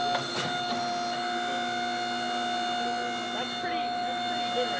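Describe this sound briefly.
Coal Iron Works 25-ton hydraulic forging press running, its pump holding a steady hum with a high whine, while it squeezes a hot steel billet square. The sound changes abruptly a few times.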